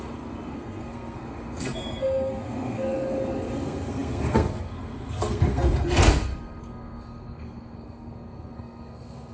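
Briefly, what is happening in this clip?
Passenger side door of a JR Shikoku 8000 series express car closing: two short chime tones.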